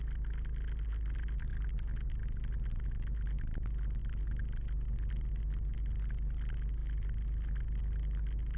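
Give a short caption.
Wind buffeting the microphone of a vehicle-mounted action camera, mixed with the vehicle's road and engine noise: a steady, loud low rumble.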